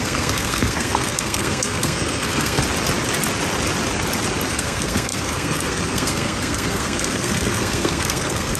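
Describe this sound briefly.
Steady heavy rain falling.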